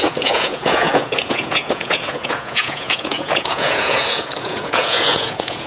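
Close-miked eating of a sauce-coated fried chicken leg: biting and wet, sticky chewing with many small mouth clicks and lip smacks. Two breathier sucking sounds come about four and five seconds in, as sauce is sucked from the fingers.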